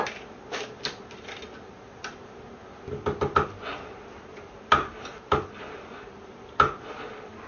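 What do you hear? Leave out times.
Irregular metal knocks and clanks as a steel shaft is seated in a lathe's four-jaw chuck and tapped into line with a small mallet. The loudest are a handful of sharp raps with a brief ring, between lighter clicks of tools and parts.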